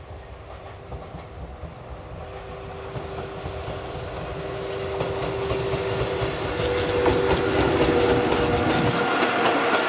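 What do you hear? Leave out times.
EF81 300-series electric locomotive (EF81 303) hauling a container freight train past.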